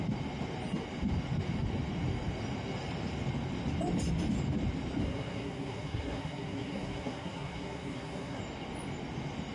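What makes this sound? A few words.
train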